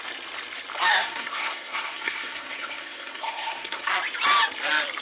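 Domestic geese honking, several calls, the loudest about a second in and a cluster around four to five seconds in, over the steady splash of running water.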